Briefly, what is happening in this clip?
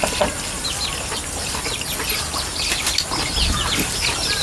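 Chickens clucking.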